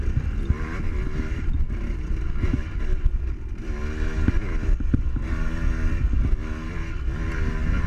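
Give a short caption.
Enduro dirt bike engine being ridden hard, its revs rising and falling again and again as the rider works the throttle and gears.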